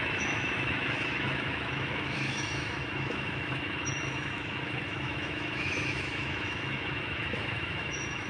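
Steady outdoor background noise with a constant high-pitched hum and a low rumble, and a few faint short chirps scattered through it.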